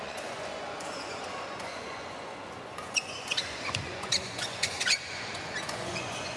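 Badminton rally: sharp racket-on-shuttlecock hits, players' shoes squeaking on the court and thudding footfalls, starting about two and a half seconds in over the steady background din of a large indoor hall.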